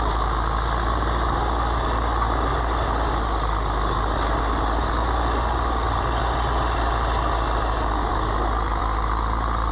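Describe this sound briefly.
Tractor engine running steadily under load while plowing sod.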